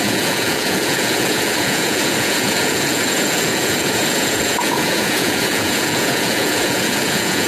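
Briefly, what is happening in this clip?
Shallow stream rushing steadily over a rippled, stony riffle: a constant, even water noise.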